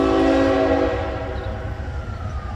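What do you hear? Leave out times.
Diesel locomotive's multi-chime air horn sounding as a train approaches.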